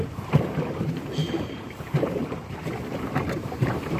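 Water splashing around a plastic pedal boat moving across a lake, with wind buffeting the phone's microphone and irregular soft knocks.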